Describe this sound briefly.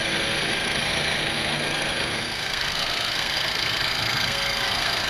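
Steady hum and rush of a Boeing 737 flight deck on the ground: engine, air-conditioning and equipment-fan noise with several fixed droning tones.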